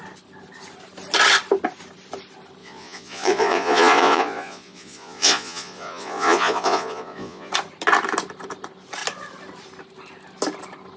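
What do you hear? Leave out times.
Carbon-fibre drone frame parts and small metal fittings being handled and set down on a wooden desk: irregular clicks, knocks and rattles, with a few bursts of dense clattering.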